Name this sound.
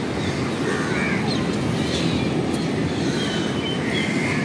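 crow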